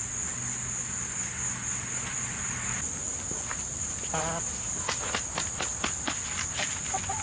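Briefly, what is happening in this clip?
Hens clucking softly while pecking at yellow jacket nest comb.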